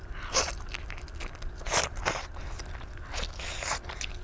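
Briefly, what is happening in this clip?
Close-miked eating of sauce-coated chicken: irregular wet bites, smacks and chewing sounds, with a steady low hum beneath.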